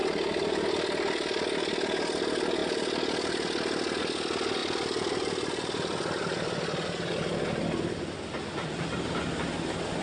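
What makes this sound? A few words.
diesel locomotive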